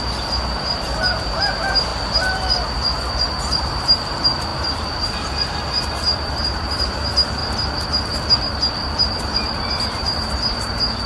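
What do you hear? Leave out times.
Steady high-pitched insect trill.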